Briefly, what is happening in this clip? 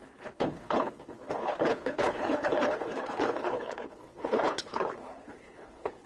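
A plastic tub being handled and pressed against the inside of a windshield.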